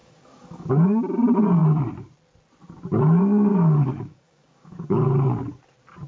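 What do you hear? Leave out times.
Lion roaring.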